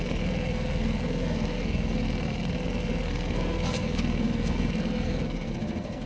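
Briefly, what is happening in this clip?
Boat's outboard motor running steadily at low speed.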